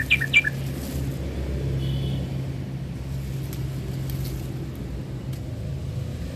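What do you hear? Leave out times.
Small birds chirping in repeated bouts of quick, high notes.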